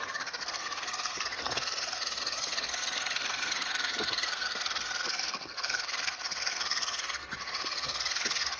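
WPL C24-1 KM RC crawler's electric motor and gearbox whining as it crawls in first gear, the pitch rising and falling with the throttle, with scattered clicks and rattles from the tyres and chassis on loose stones.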